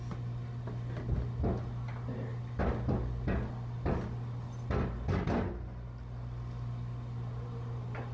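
Sharp metal knocks and clunks as a tubular subframe on a jack is worked onto its mounting bolts under a car, about nine of them in quick, uneven succession over a few seconds, over a steady low hum.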